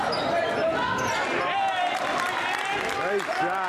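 A basketball bouncing repeatedly on a hardwood gym floor during play, with voices calling out over it.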